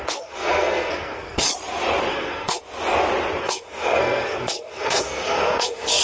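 Glock subcompact 9mm pistol fired in slow, single shots at an indoor range, about one a second, then quicker near the end.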